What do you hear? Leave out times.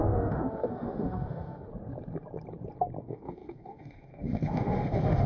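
Muffled rush and crackle of river water heard underwater through a GoPro housing.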